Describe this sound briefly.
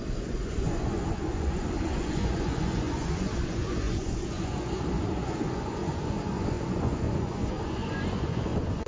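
Steady airport apron noise: a constant low rumble with a thin, steady high-pitched whine above it, from a parked jet airliner and the ground vehicles around it.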